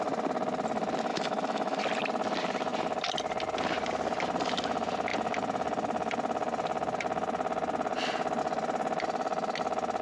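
Small engine idling steadily, with scattered sharp clicks and knocks over it, the loudest about three seconds in.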